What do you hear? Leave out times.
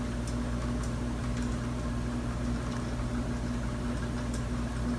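A steady machine hum and hiss with a constant low drone, the sound of a running appliance such as a fan.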